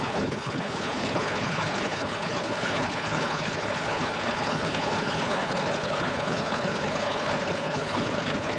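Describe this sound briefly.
Steady running noise inside the cabin of a vintage car cruising at road speed: engine, tyre and wind noise blended into an even drone.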